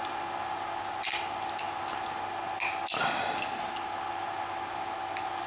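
Threaded pipe fittings being handled and tightened by hand: a few sharp light clicks, one about a second in and two close together about two and a half seconds in, over a faint steady hum.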